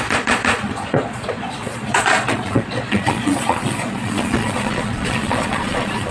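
Small wire whisk clicking and scraping against a plastic mixing bowl while an egg is stirred into flour. A quick run of sharp taps on the bowl opens it, a louder clatter comes about two seconds in, and then softer, steadier clicking as the whisking goes on.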